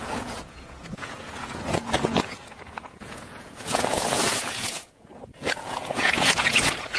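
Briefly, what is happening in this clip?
A car tyre rolling over and crushing soft and crunchy objects on asphalt: a series of short squashing, crackling and scraping sounds, cut one after another.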